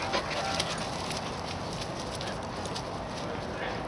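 Puppies playing on grass: faint scuffling and a brief soft whine in the first second, over a quiet, steady outdoor background.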